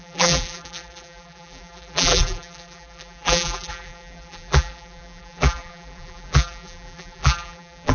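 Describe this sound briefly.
Axe striking wood in a series of sharp chops.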